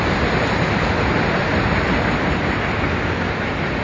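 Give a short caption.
Train rolling through a station.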